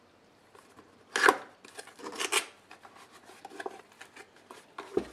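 A small cardboard box being opened by hand: cardboard flaps scraping and foam packing sliding out. Two louder scrapes come between one and three seconds in, small rustles and clicks follow, and a light knock comes near the end.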